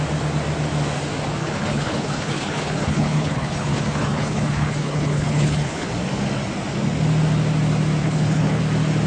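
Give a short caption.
Surf breaking and wind buffeting the microphone, with a fishing boat's diesel engine droning low underneath.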